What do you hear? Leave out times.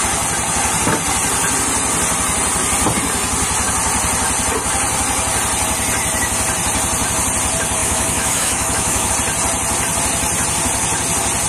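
Sawmill band saw running steadily while a log is fed lengthwise through the blade: a constant machine drone with a high hiss over it and a few light knocks.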